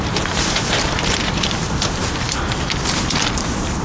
Binaural - Walking along the railroad, I heard some signs that a stalled train may be preparing to move...
CA14 > DR100 MK2
Houston, TX, USA, 16 November 2012, 16:30